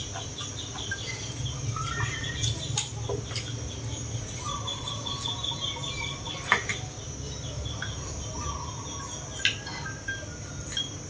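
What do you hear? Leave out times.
Chopsticks clicking and tapping against porcelain rice bowls as two people eat.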